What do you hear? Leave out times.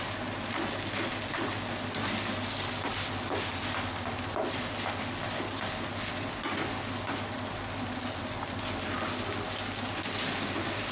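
Chicken rice sizzling in a frying pan as a spatula stirs and turns it, with frequent sharp clicks and scrapes of the spatula against the pan.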